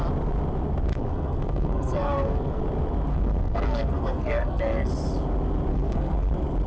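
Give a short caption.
Loud, steady rumble of a moving car's road and engine noise heard from inside the cabin, with a person's voice talking under it and drowned out.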